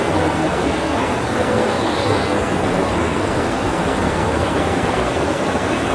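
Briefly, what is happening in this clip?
Steady, even rushing noise, with four faint, brief high chirps spread through it.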